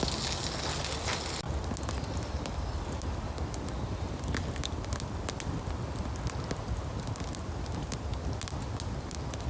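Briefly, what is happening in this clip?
Campfire crackling, with scattered sharp pops at irregular intervals.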